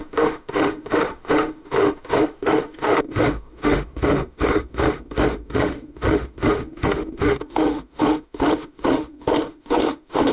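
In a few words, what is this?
food preparation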